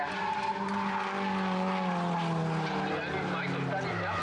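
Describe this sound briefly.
A drift car's engine revving up and down over and over as it slides sideways through the corners, its tyres skidding.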